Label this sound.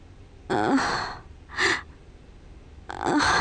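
sigh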